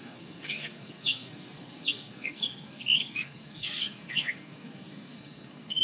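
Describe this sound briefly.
Insects trilling as one steady high whine, with many short, quick bird chirps scattered over it.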